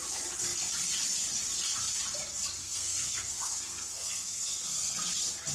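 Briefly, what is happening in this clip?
Steady hiss of water spraying from a handheld hose sprayer onto a monkey's wet fur and splashing on bathroom tiles.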